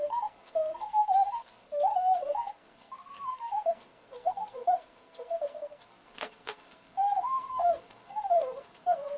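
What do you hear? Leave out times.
A person whistling a tune in short, sliding notes, one after another with little pauses between phrases.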